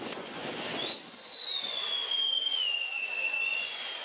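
Castillo fireworks: spark fountains and spinning wheels hissing and crackling. About a second in, a high whistle starts and falls slowly in pitch for nearly three seconds, with a second, fainter whistle near the end.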